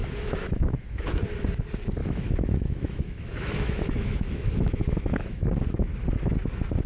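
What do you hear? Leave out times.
Esker Hayduke hardtail mountain bike descending a rough dirt trail: tyres rolling over dirt and bumps with constant quick rattles and knocks from the bike, over wind rumbling on the microphone.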